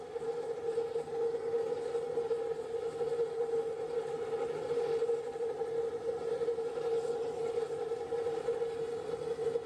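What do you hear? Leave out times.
Siphon-nozzle oil spray burner firing through a steel burner tube: a steady roar carrying a strong, even humming tone.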